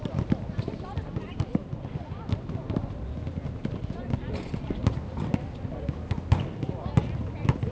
basketball crowd
busy basketball court